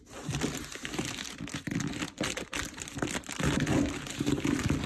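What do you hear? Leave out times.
Grey plastic poly mailer bag crinkling and rustling as it is handled and opened.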